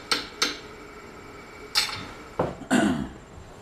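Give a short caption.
Hand hammer striking a small red-hot iron lock bolt on an anvil.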